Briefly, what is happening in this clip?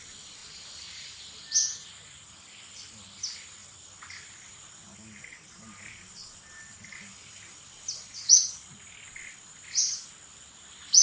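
Forest ambience.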